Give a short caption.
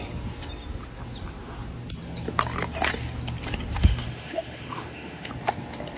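Dogs taking chunks of raw meat from a hand and chewing them: a run of irregular smacks and clicks.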